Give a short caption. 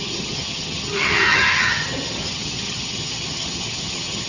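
Cicadas droning steadily in a summer chorus.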